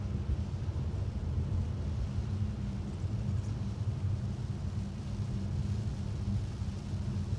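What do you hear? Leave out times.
Car interior noise.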